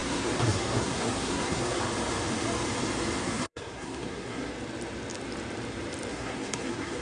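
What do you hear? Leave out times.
Cabbage in egg wash frying in butter in a nonstick pan: a steady sizzle with a few light clicks.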